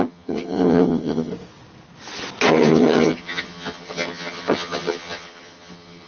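Glass rubidium lamp bulb crunching and cracking as it is broken under water in a plastic tank: a sharp crack at the start, then crunching that is loudest about three seconds in, with a few single clicks after. The crunch of the glass is louder than any reaction of the small amount of rubidium metal inside.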